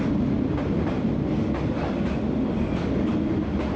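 Train passing close by along the street track, a steady rumble with repeated clacking of the wheels over the rails.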